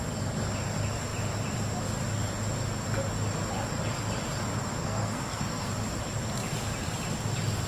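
Steady high-pitched insect trill, unbroken throughout, over a low steady hum.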